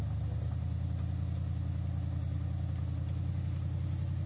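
Rock-crawler buggy's engine running steadily at a low, even pitch as the buggy crawls up a rock ledge.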